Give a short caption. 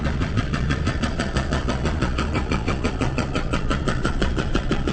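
Vehicle engine running close by in street traffic.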